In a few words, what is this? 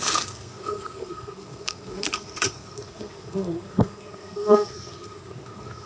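bee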